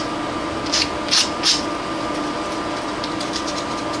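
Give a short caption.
Light scratching and rubbing on a small resin cast model part worked in the hands.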